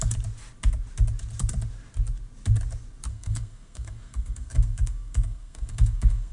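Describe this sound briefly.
Rapid, irregular typing on a computer keyboard, each keystroke a sharp click with a dull thud.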